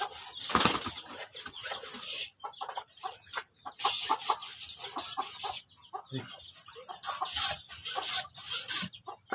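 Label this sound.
chicken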